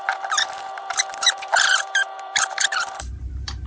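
Light metallic clicks and clinks of a steel bearing splitter being handled: its halves are being taken apart and fitted around a water pump's drive gear. There are many small irregular ticks, mostly in the first three seconds.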